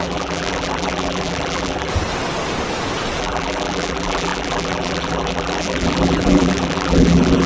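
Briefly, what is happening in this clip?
Steady rain falling, with two rolls of thunder.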